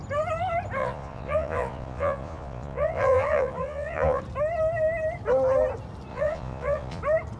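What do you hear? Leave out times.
Beagles baying as they run a rabbit's trail: a rapid series of short calls.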